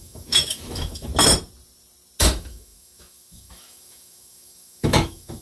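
Steel exhaust pipes knocking and scraping together as a freshly expanded pipe end is test-fitted onto another pipe held in a vise. There are about five sharp metal knocks, the sharpest one about two seconds in, and a quiet stretch before two more near the end.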